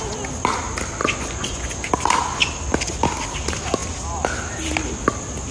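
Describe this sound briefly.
Pickleball paddles striking a hollow plastic ball in doubles rallies, with the ball bouncing on the hard court.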